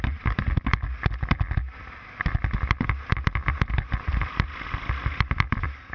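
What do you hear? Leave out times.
Arctic Cat 500 ATV's single-cylinder engine running while the quad is ridden over rough gravel. It is heard through a GoPro with heavy wind buffeting and bumps on the microphone, which make it rumbling and choppy. The level drops briefly a few times.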